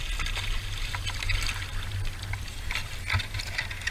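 Water lapping and splashing around a fishing kayak, with scattered small clicks and taps over a steady low rumble.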